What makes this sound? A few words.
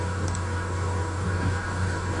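electrical hum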